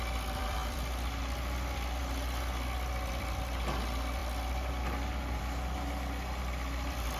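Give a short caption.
Diesel engine of a Kobelco SK100-1 hydraulic excavator running steadily at work, its pitch shifting now and then as the load changes, with a few faint knocks.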